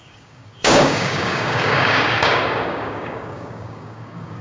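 A single shot from a custom large-bore muzzleloader rifle about half a second in, very loud, its report rolling away over several seconds. About a second and a half after the shot comes one faint sharp ring: the bullet striking the steel deer target at 444 yards.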